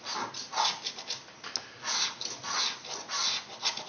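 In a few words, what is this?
scratch-off ticket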